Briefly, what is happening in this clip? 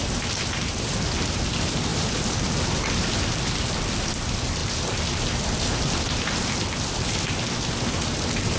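Steady rain falling on wet pavement, with three low rumbles of thunder.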